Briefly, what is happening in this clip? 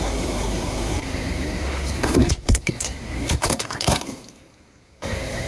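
Car tyre rolling over and crushing objects.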